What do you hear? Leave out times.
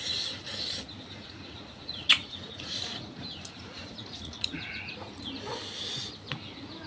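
Small birds chirping again and again in the background.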